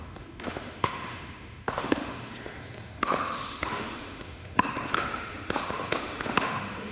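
Pickleball rally: the hollow plastic ball pocking off paddles and bouncing on the court in a quick, irregular run of sharp hits. Each hit rings briefly in the large hall.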